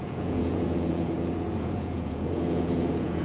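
Kenworth T680 semi truck's PACCAR MX-13 diesel engine droning steadily at highway speed, with road and tyre noise, heard inside the cab; it gets a little louder about half a second in.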